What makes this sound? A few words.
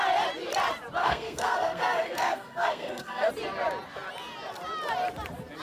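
cheerleaders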